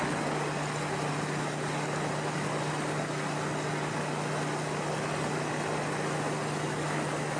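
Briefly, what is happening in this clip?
Motorbike engine running at a steady cruising speed, with wind rushing over the microphone.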